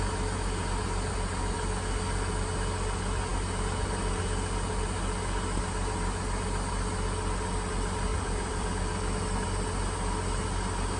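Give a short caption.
International 856 tractor engine idling steadily.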